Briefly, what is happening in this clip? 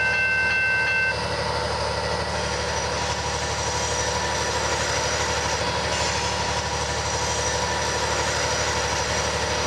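EMD GP59 diesel locomotive approaching with its engine working.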